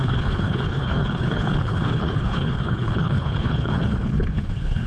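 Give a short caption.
Freefall airflow rushing over a skydiver's camera microphone.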